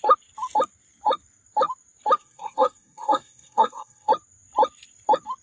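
White-breasted waterhen calling: a steady run of hoarse 'kwak' calls, about two a second, each followed by a shorter note.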